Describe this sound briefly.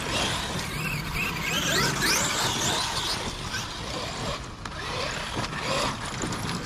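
Traxxas X-Maxx RC monster truck with a Hobbywing 800kV Max5 brushless system driving on loose sand and dirt, its motor and drivetrain whining up and down with repeated bursts of throttle.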